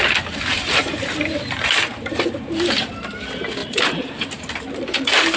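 Pigeons cooing softly now and then, mixed with several sharp knocks or slaps, the loudest about one and a half and three and a half seconds in.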